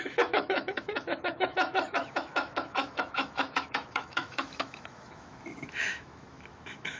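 Shiba Inu at a glass door making a fast, even run of short squeaky sounds, about six or seven a second, for about five seconds, then a few fainter ones near the end.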